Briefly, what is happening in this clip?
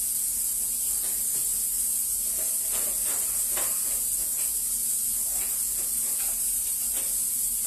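A steady high-pitched hiss.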